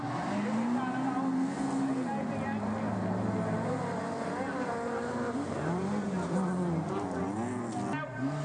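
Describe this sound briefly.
Folkrace cars racing on a dirt track, several engines revving up and down repeatedly as the drivers lift and open the throttle through the corners.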